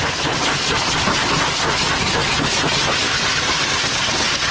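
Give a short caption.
High-velocity pet dryer blowing a loud, steady rush of air from its hose nozzle into a freshly bathed Sheltie's thick double coat, drying it and blowing out loose undercoat.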